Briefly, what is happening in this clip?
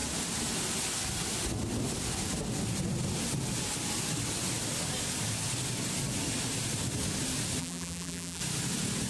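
Heavy rain falling steadily.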